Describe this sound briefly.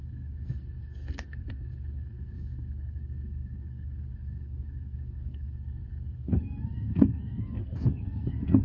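Car driving on a wet road, heard from inside.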